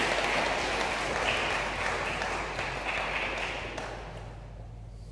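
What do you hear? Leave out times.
Audience applauding.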